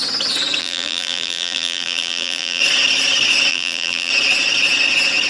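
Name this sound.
lathe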